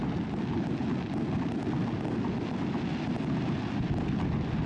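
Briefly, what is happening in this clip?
Aerial fireworks display by Lieto Fireworks: a dense, unbroken barrage of shell bursts and crackle, many reports running into one another at a steady loudness.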